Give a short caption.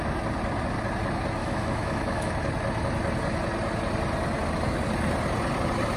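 Scania S650 truck's V8 diesel starting.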